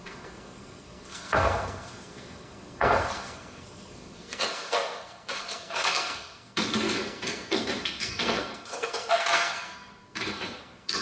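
Dishes and metal baking pans clinking and clattering as a dishwasher is unloaded. Two loud clanks come about one and two and a half seconds in, then a quick run of clinks from about five seconds on.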